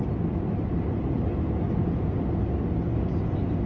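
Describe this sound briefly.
Steady, low cabin noise inside an Airbus A320-214 in flight: the even rush of its CFM56 jet engines and the air streaming past the fuselage, heard at a window seat.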